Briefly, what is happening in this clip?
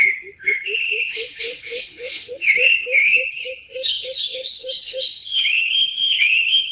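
A coucal's deep hooting call.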